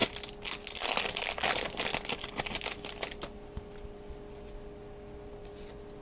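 A foil trading-card pack wrapper crinkling and tearing as it is pulled off the cards and crumpled in the hands, a dense crackle that stops about three seconds in. After that only a few faint soft clicks of the cards being handled.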